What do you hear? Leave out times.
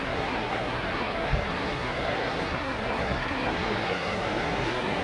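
Surf breaking along an ocean beach: a steady, even wash of waves.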